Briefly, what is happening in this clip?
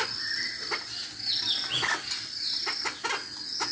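Wild chicken calling unseen: a steady series of short high chirps.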